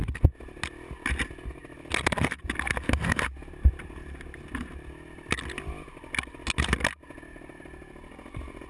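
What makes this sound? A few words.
motorcycle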